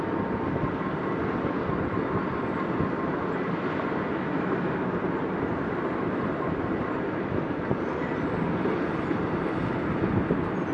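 Walking bucket wheel excavator working in an open-pit mine: a steady mechanical rumble with a faint, even whine running through it.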